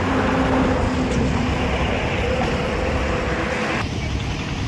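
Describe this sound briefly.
A vehicle engine idling steadily, with a low, even hum.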